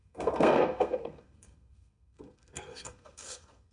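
Metal hand tools and small parts clattering and scraping as a wrench is set onto an engine fitting: one loud rattling clatter about half a second in, then lighter clicks and scrapes near the end.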